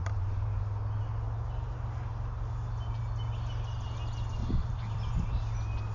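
Wind buffeting the microphone in a steady low rumble, with a sharp knock at the very start and a couple of low thumps later. Faint high chirps sound in the background.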